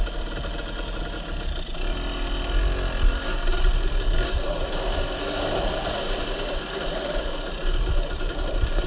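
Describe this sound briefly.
Dirt bike engine running, its pitch rising and falling with the throttle over rough rocky ground.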